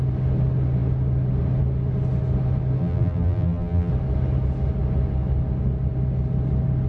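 Interior running noise of a DB Class 425 electric multiple unit travelling at steady speed, heard from the passenger compartment: a steady low hum with a fainter steady higher tone above it, and no change in level.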